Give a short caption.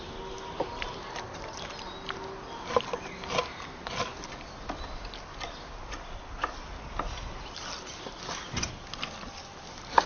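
Kitchen knife slicing raw meat and beef fat on a wooden cutting board: soft cutting with scattered sharp knocks of the blade against the board.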